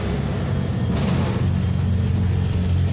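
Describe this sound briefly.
A steady low mechanical drone that goes on throughout without let-up.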